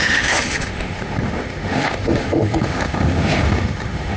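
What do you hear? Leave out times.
Inline skates on a concrete sidewalk.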